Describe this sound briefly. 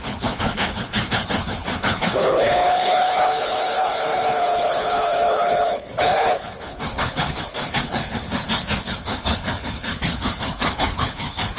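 A Denver & Rio Grande Western K-36 class 2-8-2 narrow-gauge steam locomotive working a train, with a steady, rapid chuff of exhaust beats.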